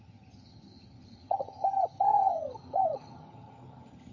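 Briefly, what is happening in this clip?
Spotted dove cooing: seven phrases, each of three or four low notes.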